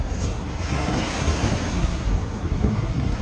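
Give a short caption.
Small lake waves breaking and washing over a pebble shore, swelling and easing in surges, with wind buffeting the microphone in a low rumble.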